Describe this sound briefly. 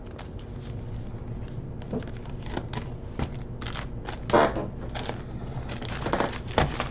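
Foil trading-card pack wrappers crinkling and cards being handled, in a string of short rustles.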